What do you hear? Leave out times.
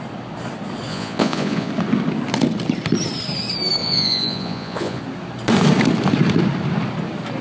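Aerial fireworks shells bursting: about a dozen sharp bangs at uneven intervals, each echoing briefly.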